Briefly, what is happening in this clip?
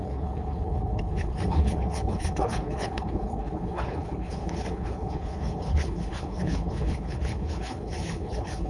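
Pencil scratching on drawing paper as a portrait is sketched, in quick runs of short strokes with a couple of brief pauses.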